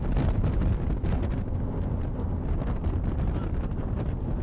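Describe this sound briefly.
Wind buffeting the microphone: a loud, steady low rumble with uneven gusts.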